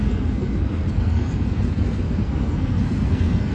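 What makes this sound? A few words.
freight train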